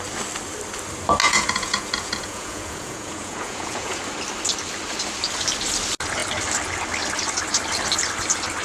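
Pastry-wrapped vegetable patties deep-frying in hot oil: a crackling, bubbling sizzle that builds up from about two and a half seconds in. Just before one and a half seconds in there is a short, ringing metal clatter against the pan.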